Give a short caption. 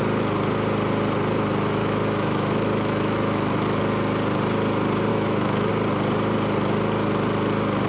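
Petrol engine of a small MTD push lawnmower running steadily with its foam air-filter insert taken out. The foam had been packed too thick and was starving the engine of air.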